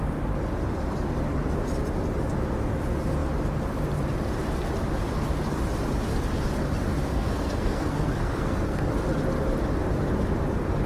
вул. Шмідта, Костянтинівка, Украина - Шум камышей
Тихая река, шумит дорога на противоположном берегу. Ветер. Шелест камышей и пение птиц вдалеке
Kostyantynivka, Ukraine, 12 March 2019, ~08:00